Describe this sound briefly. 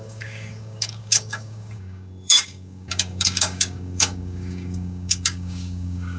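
Scattered sharp metallic clicks and knocks from a socket wrench working the turbocharger-to-header bolts.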